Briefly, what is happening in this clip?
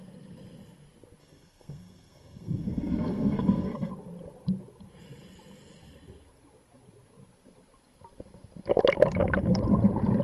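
Scuba diver's breathing through a regulator heard underwater.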